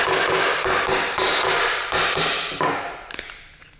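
A hammer striking a dry-fitted timber cross halving joint on the bench edge, about three sharp knocks a second, each with a short woody ring, stopping about three seconds in. The unglued joint holds together under the blows.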